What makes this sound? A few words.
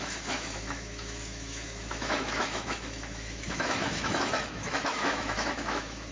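excavator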